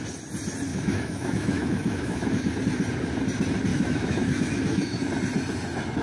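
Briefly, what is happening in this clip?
Freight train's open-top gondola wagons rolling past on the rails, a steady loud rumble of steel wheels on track.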